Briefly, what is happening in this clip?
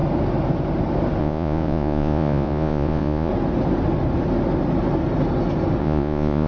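Steady cabin noise of a Boeing 787-8 airliner moving on the ground: a jet engine hum with a steady droning tone.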